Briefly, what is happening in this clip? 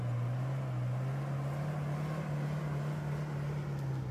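Off-road 4x4 vehicle's engine running steadily under load.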